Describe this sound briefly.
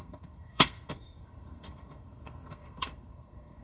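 Scattered light clicks and taps of a bracket and screws being handled and fitted by hand.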